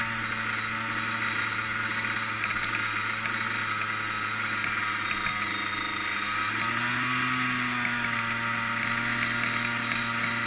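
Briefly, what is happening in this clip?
Yamaha Blaster quad's two-stroke single-cylinder engine running steadily under way.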